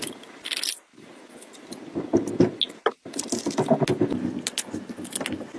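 Small plastic travel bottles being handled: two short spray-pump hisses in the first second, then scattered clicks and taps as the bottles are picked up and set into a toiletry case.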